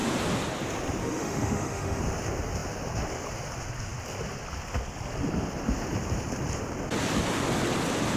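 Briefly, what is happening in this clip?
Whitewater rapids rushing and splashing around a kayak, heard close up from a camera at water level, with the sound changing abruptly several times.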